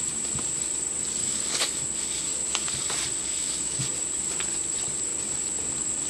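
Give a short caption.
A silicone spatula stirring thick batter in a stainless steel bowl, with a few faint scrapes and taps against the bowl. A steady high-pitched whine runs underneath.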